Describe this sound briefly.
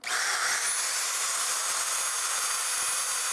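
A few short hisses of threading oil sprayed from an aerosol can, with some handling knocks.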